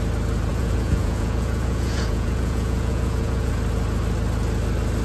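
Tractor engine idling steadily, with a steady low hum.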